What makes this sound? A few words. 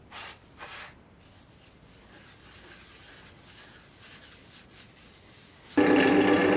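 wood lathe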